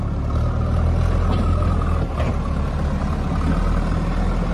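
JCB 3DX backhoe loader's diesel engine running steadily.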